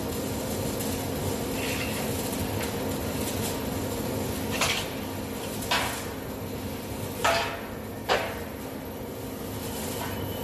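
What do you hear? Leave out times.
Steady hum of workshop machinery.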